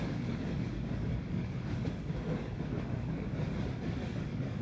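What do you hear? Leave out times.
Ore hopper cars of a BNSF iron ore train rolling past at steady speed: a continuous, even rumble of wheels on rail.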